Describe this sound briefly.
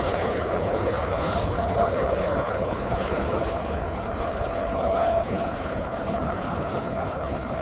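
Boeing 777's twin jet engines spooling up to takeoff thrust.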